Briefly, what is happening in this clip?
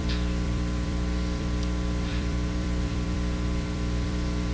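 Steady electrical mains hum with a faint hiss from the microphone and sound system, unchanging throughout.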